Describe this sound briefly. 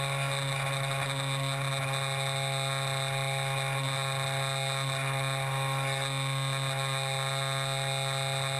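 Electric motor and propeller of a Multiplex Xeno RC flying wing, heard from a camera mounted on the plane, running with a steady droning whine over rushing wind.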